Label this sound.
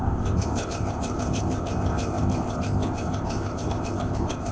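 scissors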